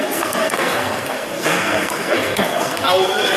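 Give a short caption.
Indistinct chatter of several people in a reverberant sports hall.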